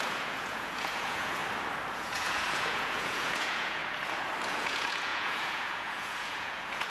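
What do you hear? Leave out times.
Ice hockey in play: skate blades scraping and hissing on the ice, swelling and fading, with scattered sharp clacks of sticks and puck.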